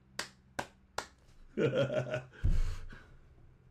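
Four sharp hand smacks a little under half a second apart, then a man's short laugh and a dull low thump.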